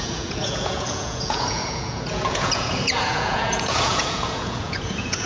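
Badminton rackets striking shuttlecocks: several sharp hits a second or more apart, with short squeaks of court shoes on the floor in between, echoing in a large sports hall.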